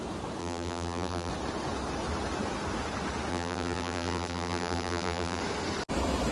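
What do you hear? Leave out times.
Small forest waterfall: stream water rushing and splashing down over boulders in a steady rush.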